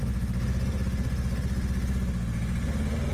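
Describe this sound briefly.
1975 Kawasaki Z1 900's air-cooled inline-four idling on choke just after a cold start.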